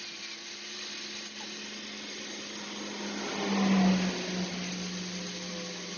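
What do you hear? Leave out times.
Angle grinder with an abrasive disc running steadily while grinding a small bent steel part.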